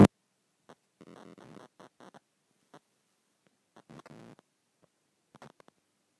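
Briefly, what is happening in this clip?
A cable plug pushed into a socket.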